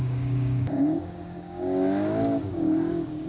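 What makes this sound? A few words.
car engine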